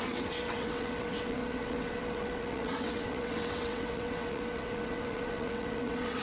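Three short scratchy strokes of a felt-tip marker drawn along a plastic set square on pattern paper, over a steady faint hum.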